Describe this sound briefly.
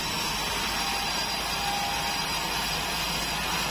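Sawmill bandsaw running steadily and cutting a long keruing log into boards.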